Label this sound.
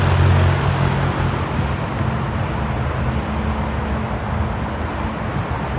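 outdoor ambience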